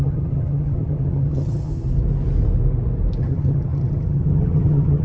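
Steady low rumble of road and engine noise heard from inside a moving car.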